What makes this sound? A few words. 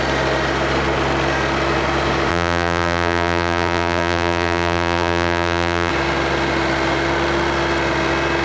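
tractor engine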